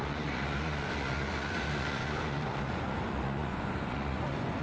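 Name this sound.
traffic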